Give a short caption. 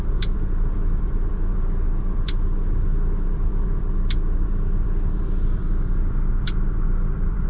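2021 Audi Q5's 2.0-litre turbocharged four-cylinder idling in park, a steady low hum inside the cabin.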